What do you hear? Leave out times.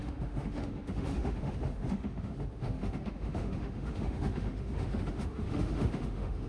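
Earthquake shaking a room: a deep, continuous rumble with a steady clatter of rattling furniture and objects.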